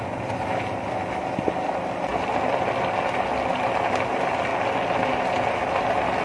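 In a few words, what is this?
frying food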